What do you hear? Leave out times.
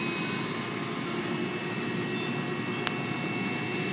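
Cotton module truck's diesel engine running steadily under load with a whine from its drive, as the tilted bed takes on a cotton module.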